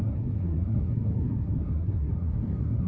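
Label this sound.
jet engine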